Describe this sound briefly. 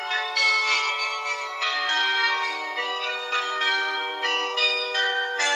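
Carillon bells played from the baton keyboard: many quick notes and chords struck in succession, each ringing on under the next.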